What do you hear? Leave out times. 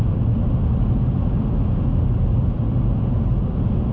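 Alfa Romeo 159 on the move at a steady speed: a constant low rumble of engine and road noise that holds the same pitch and level throughout.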